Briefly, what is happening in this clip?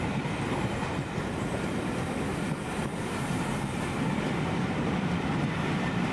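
A rake of passenger coaches rolling past close by, a steady loud rumble of wheels running on the rails.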